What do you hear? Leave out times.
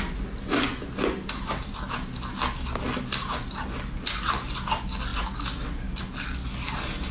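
Shaved ice being crunched and chewed in the mouth, a dense run of short crisp crunches, with a spoon scraping through the ice in the bowl.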